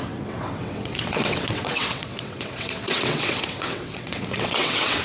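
Paper mailer bag being torn and crumpled open by hand: crackling, rustling bursts, loudest near the end.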